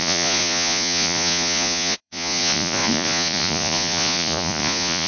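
Single-colour Miehle Roland sheetfed offset press running and printing, a steady mechanical hiss with faint clicks. The sound drops out for an instant just before halfway.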